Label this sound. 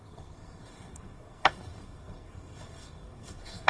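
chain hoist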